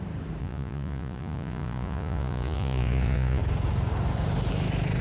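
Road traffic: two motor vehicles pass close by, one about two and a half seconds in and another about four and a half seconds in, each swelling and fading over a steady low rumble.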